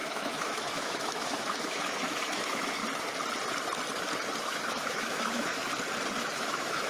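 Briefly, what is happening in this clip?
Shallow mountain stream running over stones in a steady rush.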